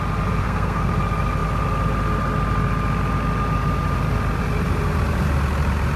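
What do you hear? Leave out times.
NH Ghazi tractor engine running steadily under load, driving a wheat thresher.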